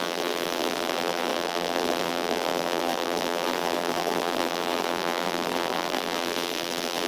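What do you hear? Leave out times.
Heavy sea swell breaking on the beach.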